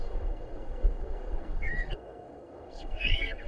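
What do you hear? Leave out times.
Birds chirping.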